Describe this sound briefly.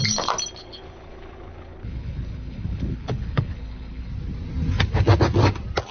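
A car tyre rolling slowly over objects on pavement and crushing them, over a steady low rumble of the tyre on the road.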